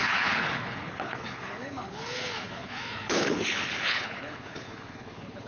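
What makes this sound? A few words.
machine gun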